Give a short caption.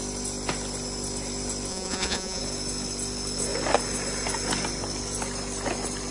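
Nebulizer air compressor running with a steady hum, with a few short knocks and clicks scattered through.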